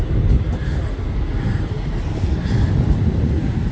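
Low, steady rumble of city street traffic.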